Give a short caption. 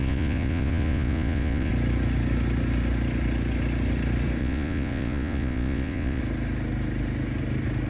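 Small petrol engine running steadily and close by.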